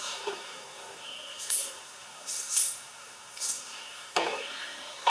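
Short, sharp paper crinkles and rustles as a small craft leaf is picked up and handled. Near the end come three louder pats of fingertips pressing the leaf down onto a handmade-paper card.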